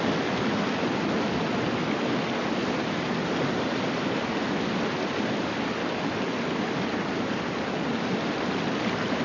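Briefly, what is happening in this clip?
River rapids rushing over rocks in a shallow, stony river: a steady, unbroken rush of water.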